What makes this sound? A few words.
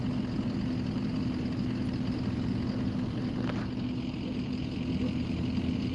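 skid loader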